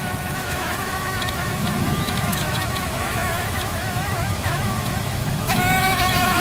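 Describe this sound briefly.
Green-eyed flower bees buzzing in flight.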